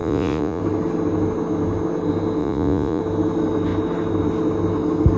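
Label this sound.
hum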